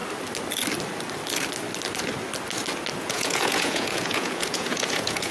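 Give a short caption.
Someone eating chips and salsa: chips crunching and a chip bag crinkling, heard as irregular sharp crackles.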